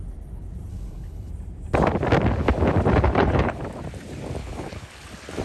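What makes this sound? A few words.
wind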